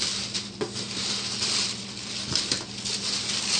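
Tissue paper rustling and crinkling as a hand folds it back inside a cardboard box, with a few small handling clicks.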